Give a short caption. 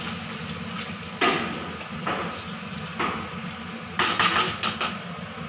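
Spatula stirring pointed gourds through thin korma gravy in a frying pan, scraping and tapping against the pan about half a dozen times, over a steady sizzle from the hot gravy.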